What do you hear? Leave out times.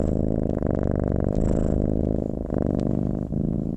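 A cat's purr performed by a human voice actor.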